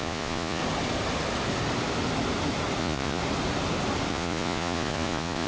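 Steady rushing of a rocky rainforest stream, water flowing over boulders and pouring down a small cascade.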